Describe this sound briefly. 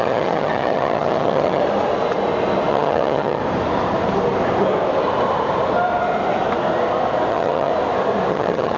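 Steady, loud wash of heavy rain and city noise, with an indistinct murmur of voices in it.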